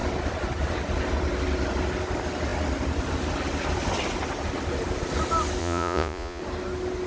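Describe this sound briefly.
Wind buffeting the microphone over the low rumble of a boat's engine and water washing along the hull, with a steady machinery hum running underneath.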